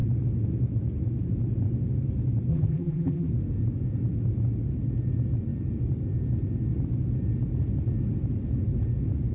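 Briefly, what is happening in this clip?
Steady low rumble of a Boeing 737 jet airliner's engines and airframe, heard from inside the passenger cabin as the plane taxis on the ground.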